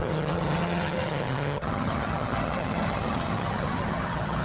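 Car engines passing close by: an engine rises in pitch as one car accelerates, then after a sudden cut about two seconds in, a Range Rover Sport drives past with steady engine and tyre noise.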